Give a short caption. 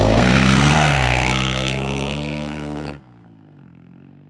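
Off-road race motorcycle passing at speed.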